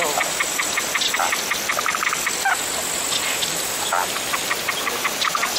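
A fast series of short clicking calls from wildlife, about seven a second, in a run of about three seconds that stops and starts again near the end, with a few short bird chirps between.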